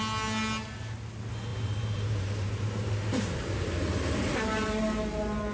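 Vehicle horns sounding over running tractor engines: one held horn note stops about half a second in, and another starts just after the middle and holds to the end.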